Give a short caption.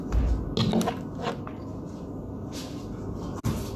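Objects being handled on a kitchen counter: a few sharp clicks and knocks.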